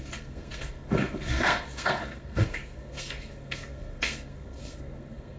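Light knocks and clicks of kitchen items being handled, several close together between about a half and two and a half seconds in, then a few scattered ones, over a steady low appliance hum.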